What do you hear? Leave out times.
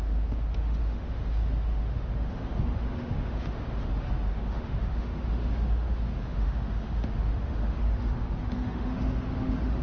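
City street traffic: vehicles running past in a continuous low rumble, with a faint engine hum that comes and goes.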